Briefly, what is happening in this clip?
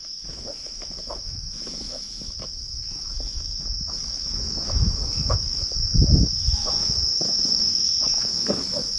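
Night insects keeping up a steady, high-pitched chorus.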